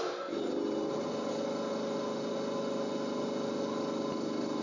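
Metal shaper switched on about a quarter of half a second in, its motor and drive then running steadily with an even mechanical hum.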